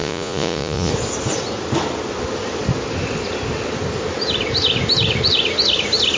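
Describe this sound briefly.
Honeybees humming steadily around an open hive.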